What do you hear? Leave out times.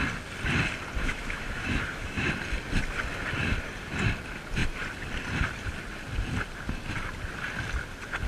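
Stand-up paddleboarding on the sea: water lapping and splashing around the board and paddle, with irregular low thumps and wind buffeting the microphone.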